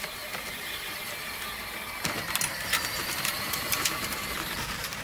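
Pink battery-powered Cadillac Escalade ride-on toy car driving, its electric motors and plastic gearbox giving a steady whine, with scattered clicks and rattles as the plastic wheels roll.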